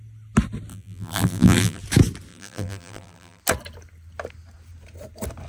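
A handful of sharp plastic clicks and knocks from a fuel-line quick-connector as its blue release tabs are pressed and it is worked off the Dodge Magnum's fuel pump module, over a low steady hum.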